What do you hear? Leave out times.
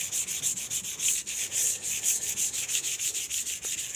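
Hand wet sanding of a car hood's paint with 400-grit waterproof sandpaper on a surface lubricated with sprayed degreasing cleaner.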